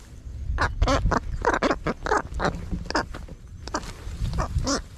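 Captured egrets calling in a quick series of short squawks, about two a second, with a low rumble on the microphone underneath.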